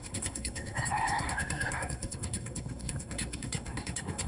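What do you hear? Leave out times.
Fork beating raw eggs in a glass bowl.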